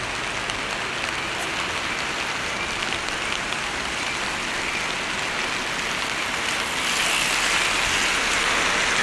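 Steady rain falling, with scattered drops ticking close by; the hiss grows louder and brighter about seven seconds in.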